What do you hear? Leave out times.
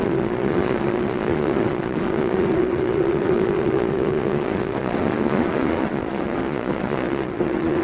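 Yamaha Fazer's inline-four engine running under way, heard from the rider's seat over a steady rush of wind.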